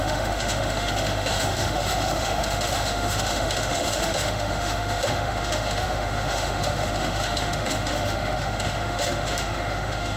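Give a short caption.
Kubota MX5800 tractor's four-cylinder diesel engine running steadily under load while the Land Pride rotary tiller behind it churns grass and soil, with scattered crackling from the tines. The sound eases off slowly as the tractor pulls away.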